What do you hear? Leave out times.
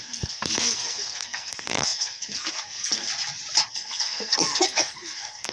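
Open wood fire under a pot of palm-leaf dye: a steady hiss with scattered sharp crackles and a few knocks.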